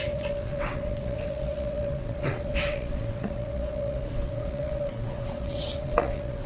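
Soft eating and handling sounds: a lettuce-filled soft taco being picked up off a foam plate with a few short crackles, then a crisp bite about six seconds in. A steady high tone runs underneath throughout.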